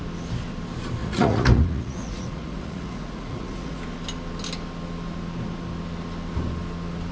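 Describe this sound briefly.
A Rotax marine engine hanging from a chain hoist is shoved and shifted by hand on its metal motor mounts inside an aluminum boat hull.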